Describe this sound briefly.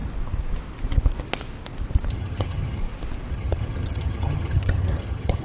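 Bonfire crackling, with irregular sharp pops and snaps.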